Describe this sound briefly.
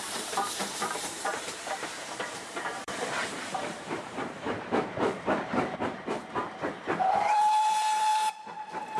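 GWR 42xx-class 2-8-0 tank steam locomotive puffing with rhythmic exhaust beats and a hiss of steam.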